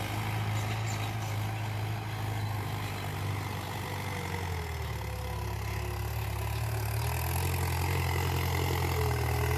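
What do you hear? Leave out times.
Mahindra tractor's diesel engine running under load as it pulls a cultivator through the soil, its pitch rising and falling.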